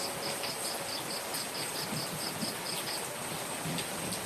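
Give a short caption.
Steady rain falling.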